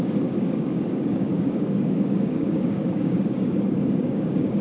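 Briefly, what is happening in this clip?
Steady low cabin roar of an Airbus A319's CFM56 turbofans and the rushing airflow, heard from inside the cabin over the wing during the descent to land.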